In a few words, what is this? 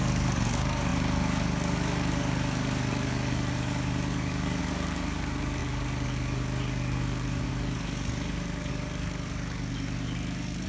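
riding mower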